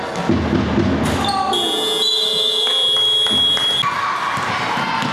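Indoor basketball game: ball and sneaker knocks on the hall floor with players' voices, then one long shrill whistle blast of about two seconds, typical of a referee stopping play, ringing in the large gym.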